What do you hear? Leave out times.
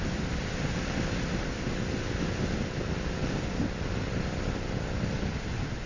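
Steady wind noise buffeting the microphone of a Harley-Davidson Street Rod riding at highway speed, with the motorcycle's engine running underneath.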